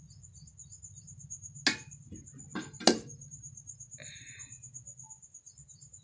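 Steel ladle clinking against a steel pot and plate as rice is served, with two sharp clinks about one and a half and two and a half seconds in. Under it, a cricket trills steadily at a high pitch.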